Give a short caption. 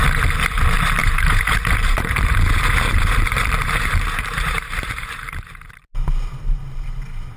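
Skis hissing through snow with wind rushing over the action camera's microphone during a downhill run.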